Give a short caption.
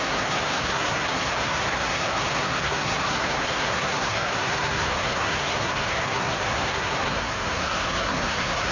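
A small stream flowing: a steady, even rushing hiss of water.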